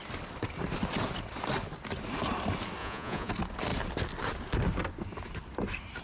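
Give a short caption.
Cardboard beer carton being pulled apart and flattened by gloved hands: irregular cardboard tearing and crackling with sharp knocks, mixed with rustling of rubbish in a plastic wheelie bin.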